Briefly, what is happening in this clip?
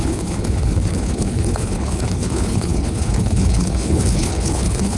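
Steady low rumble of a car driving on a wet road, heard from inside the cabin, with a fainter hiss of rain and tyre spray.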